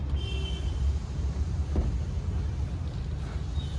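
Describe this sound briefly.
Steady low rumble of street traffic.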